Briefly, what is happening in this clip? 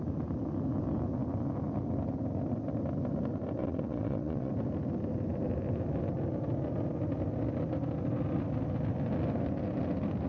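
The Atlas IIAS rocket's liquid-fuelled engines and solid strap-on boosters are heard from afar as a steady low rumble.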